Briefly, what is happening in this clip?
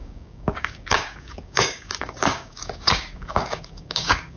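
Glittery slime being peeled out of a plastic mould and pulled apart by hand, making sticky crackling and tearing sounds.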